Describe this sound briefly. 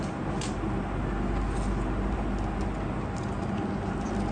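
Cardboard pizza boxes being handled and a box lid opened.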